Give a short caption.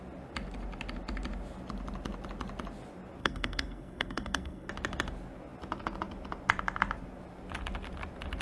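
Fast typing on an Akko SPR67 mechanical keyboard fitted with lubed Taroball switches, an FR4 plate and PBT keycaps: a dense run of keystroke clacks.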